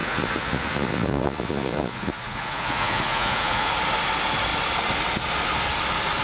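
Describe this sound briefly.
2001 Lincoln Town Car's 4.6-litre V8 idling steadily under the open hood.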